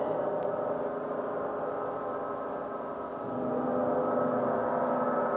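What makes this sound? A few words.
gong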